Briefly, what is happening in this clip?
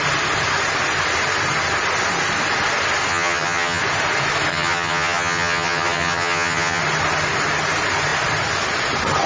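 Chopped radish sizzling in hot oil in a metal kadai, a steady hiss.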